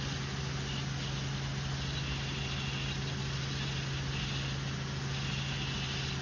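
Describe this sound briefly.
Helicopter engine and rotor drone heard from inside the cabin in flight.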